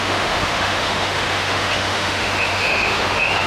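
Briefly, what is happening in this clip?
Steady hiss and low hum of an old film soundtrack, with faint scattered clicks and rustling.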